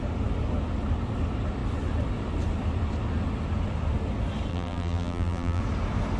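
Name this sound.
bus engine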